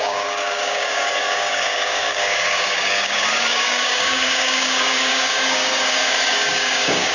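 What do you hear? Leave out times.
Electric hand mixer switched on at high speed, its twin wire beaters whisking raw eggs in a glass bowl.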